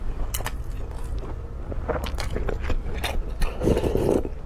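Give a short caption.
Close-miked eating of luosifen rice noodle soup: wet chewing and biting of a meatball and soft rice noodles.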